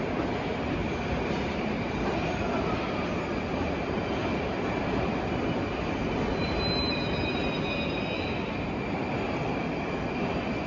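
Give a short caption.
Moscow Metro 81-760/761 'Oka' train in a station.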